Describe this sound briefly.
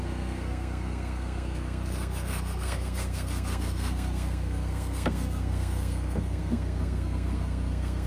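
An engine on the bin-washing rig runs steadily with a low hum.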